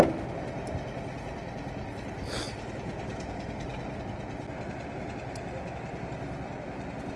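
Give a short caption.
A concrete mixer-and-loader machine with its skip hoist, running steadily.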